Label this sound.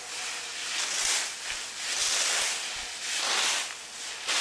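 leaves rustling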